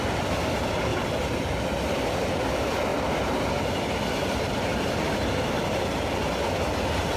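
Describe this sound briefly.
Freight train of bulk hopper wagons rolling past close by.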